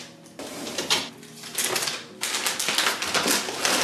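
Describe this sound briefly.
Groceries being put into a refrigerator.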